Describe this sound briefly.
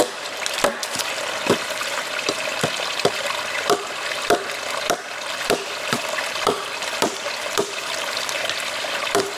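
Condor Hudson Bay large survival knife, a heavy 8.5-inch high-carbon steel blade, chopping into a log.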